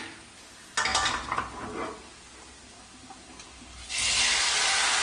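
Metal clinks and scraping of a steel pot against the pan, then about four seconds in a loud, steady sizzle starts as boiled beef liver with its cooking liquid is poured into the hot spice-and-onion masala.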